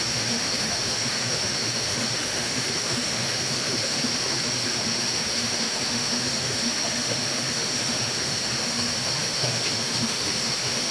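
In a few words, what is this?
stream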